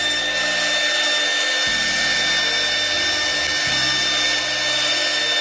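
1325 CNC router spindle running steadily while carving a relief into a wooden board: a constant high-pitched whine over a hiss of cutting.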